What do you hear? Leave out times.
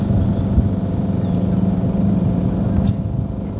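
Steady low mechanical hum, like an idling engine, with a few faint clicks.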